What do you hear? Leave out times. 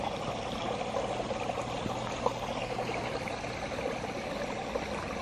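Small woodland stream running and trickling steadily.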